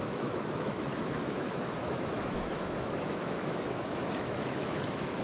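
River water rushing steadily, an even, unbroken noise.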